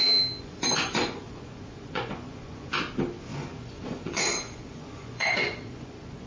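Hand tools clinking and tapping against a chrome paper towel holder's metal mount and rod: about eight sharp metallic clinks at uneven intervals, a few of them ringing briefly.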